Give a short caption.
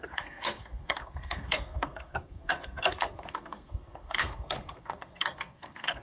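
Irregular metal clicks and taps from a hex key seeking and turning the mounting screw of a kickstand under an e-bike frame. The clicks come in short clusters.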